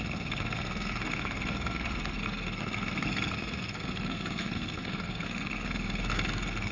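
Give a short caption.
Small single-cylinder flathead kart engines (Briggs & Stratton flathead class) idling steadily together in a line of karts, with a few small rises in level.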